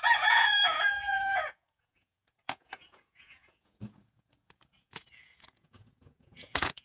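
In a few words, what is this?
rooster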